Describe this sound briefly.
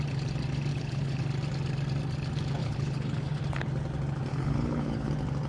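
Antique outboard motor running steadily at cruising speed, pushing a small aluminum boat along, with a constant low drone and a few slight wavers in its pitch.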